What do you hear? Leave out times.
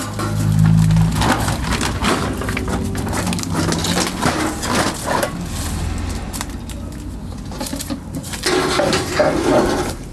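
Scrap metal and empty metal paint cans knocking and clattering as they are handled and loaded into the back of a van, with a bird cooing repeatedly in the background.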